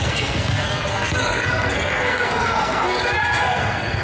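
Basketball dribbled on a hardwood gym floor: a steady run of low thumps, with people talking in the background.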